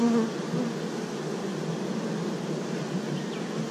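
Steady buzzing of a mass of honeybees crowding the hive entrance.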